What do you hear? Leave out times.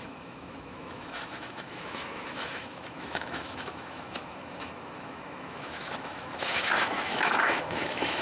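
Paper brochure pages being handled and turned.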